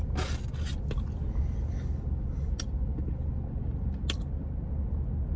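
Aluminium foil wrapper around a burger crinkling and rustling in several short bursts, the busiest about half a second in, over a steady low hum.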